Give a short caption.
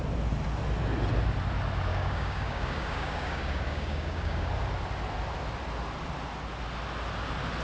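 Jeep Wrangler engine running as the 4x4 drives along the beach through the edge of the surf.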